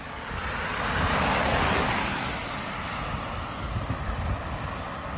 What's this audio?
Soundscapes > Urban
Car passing Recording 41
Road, vehicle, Cars